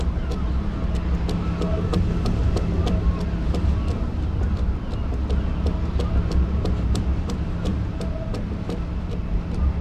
flagpole lanyard and iron work in wind ... xlr sass to zoom h5 ... bird calls from ... starling ... jackdaw ... herring gull ... oystercatcher ... lesser black-backed gull ... unedited extended recording ...